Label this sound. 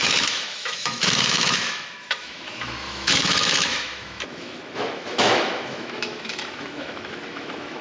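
impact wrench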